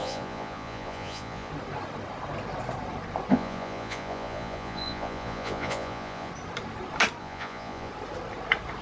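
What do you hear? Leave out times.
Scattered sharp clicks and ticks of nylon string and machine parts being handled while a badminton racket is strung.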